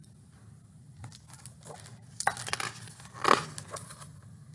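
Picture book pages rustling and crinkling as the book is handled and a page is turned, in a few short spells, the loudest about two and three seconds in.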